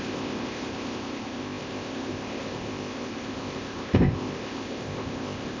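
Steady machine hum holding one constant tone. About four seconds in there is a single wooden knock as the end-grain cutting board is set back down on its painter's pyramids.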